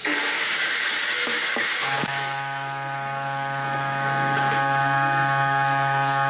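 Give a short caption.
A hand file scraping across a wooden block.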